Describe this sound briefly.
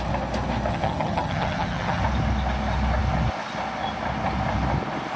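Shantui DH17C2 bulldozer at work: its diesel engine running steadily under load, with a dense, rapid clanking from its steel tracks.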